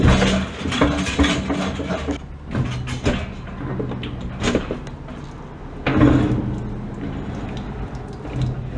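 Metal clanks, knocks and scraping as an old gas water heater tank is rocked and tilted out of its alcove, with the loudest knocks at the start and about six seconds in. A steady low hum runs underneath.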